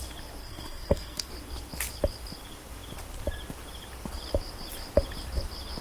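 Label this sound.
footsteps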